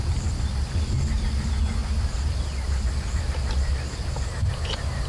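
Outdoor evening ambience of insects: a steady high trill with softer chirps pulsing above it about once a second, over a low rumble, with a few faint clicks.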